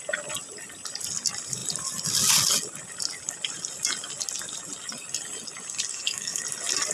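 Skewered cilok balls frying in hot oil in a wok: a steady light sizzle with many small crackles and pops, and a brief louder hiss about two seconds in.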